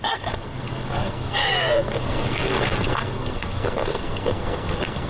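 Pond water sloshing and splashing around rubber waders, in small irregular splashes, with one short falling squeal about one and a half seconds in.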